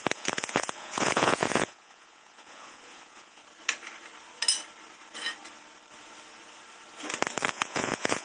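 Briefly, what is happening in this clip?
MIG welder welding a steel motorcycle exhaust pipe.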